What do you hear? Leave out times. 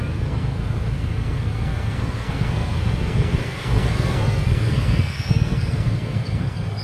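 Street ambience: steady road-traffic noise from passing motorbikes and cars, with a deep rumble, and indistinct voices of people nearby.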